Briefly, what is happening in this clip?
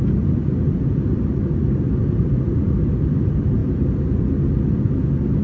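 Steady low cabin drone of an Airbus A321-231 in flight: its IAE V2500 engines and the airflow over the fuselage, heard from a window seat inside the cabin.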